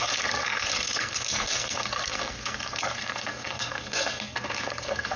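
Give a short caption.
Eggs frying in hot oil in a stainless steel pan.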